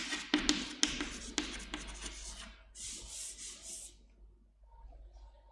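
Chalk on a chalkboard: scratchy strokes and sharp taps as words are written, then a softer stretch of rubbing as chalk writing is wiped off the board. All of it is faint.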